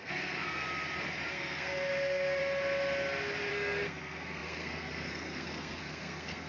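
Engine of the crane lifting the machine running steadily, with a steady whine that comes in about one and a half seconds in and is loudest for a couple of seconds before dropping to a lower pitch and stopping.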